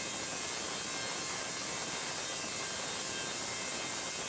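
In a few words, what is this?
Tesla coil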